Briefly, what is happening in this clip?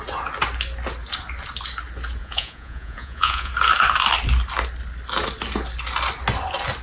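A bite into a piece of fried catfish with a crisp cornmeal, flour and cornstarch crust.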